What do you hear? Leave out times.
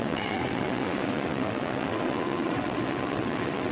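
Subway car rolling slowly into an underground station, a steady rumble of steel wheels on the rails.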